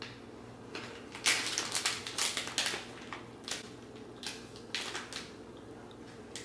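A snack package crinkling as it is handled, in short irregular crackly bursts that come in clusters. A steady low hum runs underneath.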